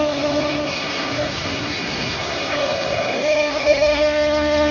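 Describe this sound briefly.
CNC router spindle routing grooves into a wooden door panel: a steady whine over the hiss of the bit cutting the wood.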